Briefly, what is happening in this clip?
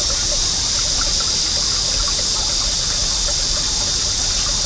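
Water trickling and splashing among rocks in a mountain stream, under a steady, high-pitched cicada chorus.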